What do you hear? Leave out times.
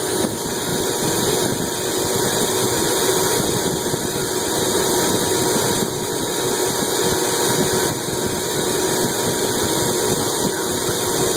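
KMG belt grinder running while the CPM 3V steel cleaver blade is ground against the moving abrasive belt: a steady grinding hiss over a faint motor hum.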